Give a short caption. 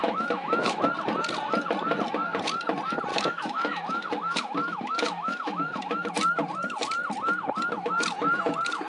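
Vehicle siren in a fast yelp.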